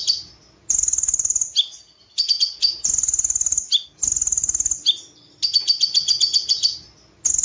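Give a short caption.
Caged kolibri ninja (konin) sunbird singing its 'ngekek' chatter.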